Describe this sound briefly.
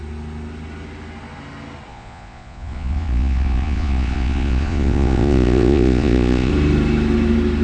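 Cars passing on a road with a deep rumble.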